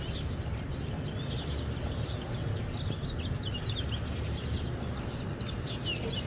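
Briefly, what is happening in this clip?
Small birds chirping and twittering over a steady low background rumble.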